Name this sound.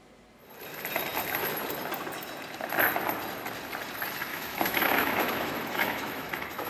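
chains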